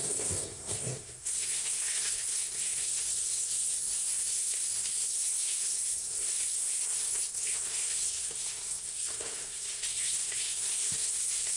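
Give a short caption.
A steady high hiss.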